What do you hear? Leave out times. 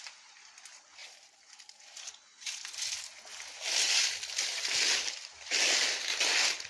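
Dry banana leaves and undergrowth rustling and crackling as someone pushes through them.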